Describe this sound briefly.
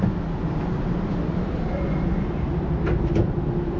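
Steady hum inside an Osaka Monorail car standing at the platform.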